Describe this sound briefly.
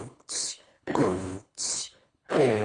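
A person beatboxing a steady beat.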